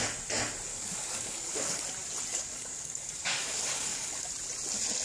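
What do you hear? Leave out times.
Shallow seawater lapping at the surface.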